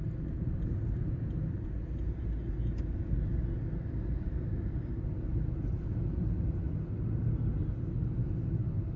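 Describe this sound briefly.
Steady low road and engine rumble of a car driving in city traffic, heard from inside the cabin.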